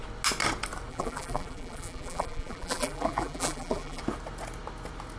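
A sealed cardboard box of trading cards being cut and pried open by hand: two sharp clicks a little under half a second in, then a rustle of cardboard and plastic wrapping, with scattered light taps.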